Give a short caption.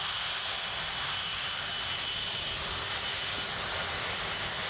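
Airbus Beluga XL's twin Rolls-Royce Trent 700 turbofans at taxi power as the aircraft rolls and turns past, a steady jet rush with a thin high whine.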